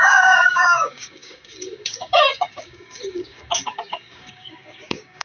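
A rooster crowing, the call lasting about a second at the start, then scattered clucks and squawks from the chickens. Two sharp clicks or knocks come near the end.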